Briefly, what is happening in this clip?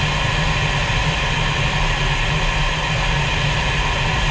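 Fighter jet cockpit noise: the jet engine and rushing air make a steady, unchanging drone with a low hum and several constant higher tones, heard from inside the cockpit.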